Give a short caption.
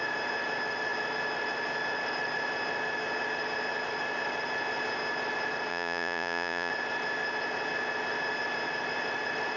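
Diesel locomotive idling: a steady engine drone with several high, unchanging whining tones.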